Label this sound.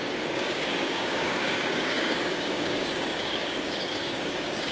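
rain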